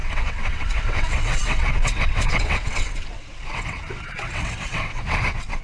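Spinning reel being wound in by its handle, its gears giving a fast, steady ticking whirr. It is louder for the first three seconds, then quieter.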